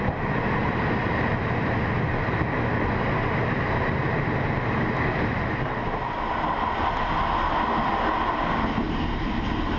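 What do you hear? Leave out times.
Chu-Kuang express passenger carriages running at speed, heard from the gap between two cars: a loud, steady rumble of steel wheels on the rails with a few light knocks.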